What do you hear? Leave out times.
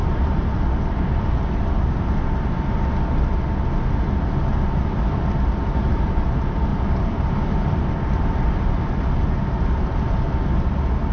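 Car driving on a rainy road: a steady low rumble of road and engine noise, with a faint steady high whine running through it.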